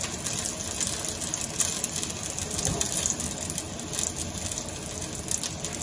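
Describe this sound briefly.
Egg-battered chile relleno frying in a pan of hot avocado oil: a steady sizzle full of fine crackling.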